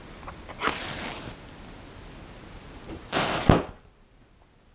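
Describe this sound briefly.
A miniature clay cannon firing: a brief fizzing hiss as the charge catches.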